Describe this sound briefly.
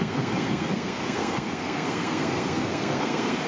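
Steady rushing wash of ocean surf breaking on a shore.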